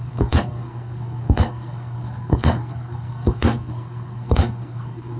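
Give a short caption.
Punch needle piercing fabric stretched taut in an embroidery hoop.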